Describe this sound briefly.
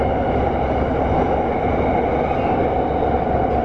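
Inside a Wagonmash series 81 metro car (81-572.2/81-573.2) under way: a steady rumble of wheels on rail.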